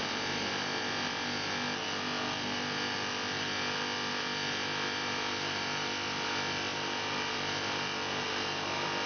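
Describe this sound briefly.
Sharp split air-conditioner outdoor unit running steadily, its compressor and condenser fan giving a constant hum and whir.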